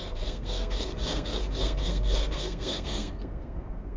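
Chip carving knife blade rubbed rapidly back and forth on 400-grit sandpaper over a glass tile while being sharpened, about five scrapes a second. The strokes stop a little over three seconds in.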